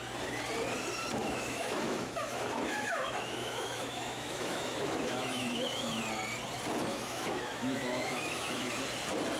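Electric motors of several Traxxas Slash radio-controlled short-course trucks whining as they race, the pitch rising and falling as they speed up and slow down.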